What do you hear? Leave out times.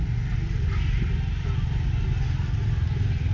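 Motorcycle engine of a tuk-tuk running steadily under way, heard from the passenger carriage as a continuous low rumble.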